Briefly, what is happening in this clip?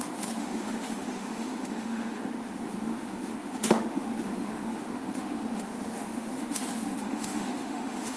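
Plastic basket-weaving wires being handled and bent in the hands: scattered light clicks and ticks.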